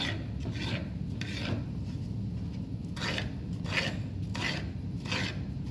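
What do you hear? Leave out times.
A kitchen knife slicing a red capia pepper into thin strips on a wooden cutting board.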